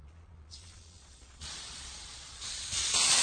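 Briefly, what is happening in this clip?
Compressed air hissing from a road train's air brake system in several bursts.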